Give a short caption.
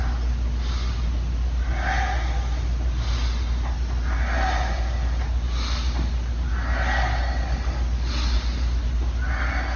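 A man breathing slowly and deeply while holding a kneeling quad stretch.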